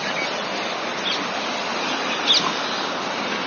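Outdoor ambience on a scrubby hillside: a steady hiss with a couple of faint, short, high chirps about one and a half and two and a half seconds in.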